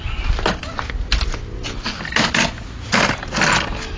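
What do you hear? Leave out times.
Sharp knocks and clatter as a wooden-framed mechanic's creeper is handled and set down on tarmac, its frame and casters striking the ground.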